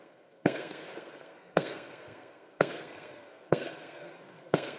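Five gunshots from a single-action revolver, fired at a steady pace of about one a second. Each sharp crack is followed by a long echoing decay.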